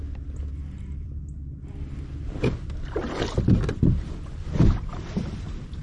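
Water sloshing and irregular hollow knocks against a fishing kayak's hull, starting about one and a half seconds in, with the loudest knocks near the middle.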